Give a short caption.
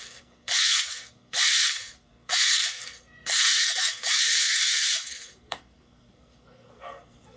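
Airsoft Ver3 gearbox with helical gears, driven by its electric motor and switched on and off over twenty times in short bursts.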